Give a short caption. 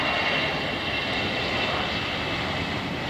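Airbus A320 jet engines spooling up to take-off thrust.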